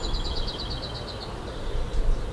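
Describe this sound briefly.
Small birds chirping.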